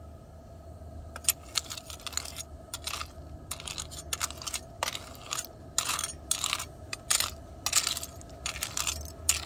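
Metal spoon scraping and clinking through a pot of hot lead wheel weights and their steel clips, in a run of irregular clicks and scrapes, over a low steady rumble.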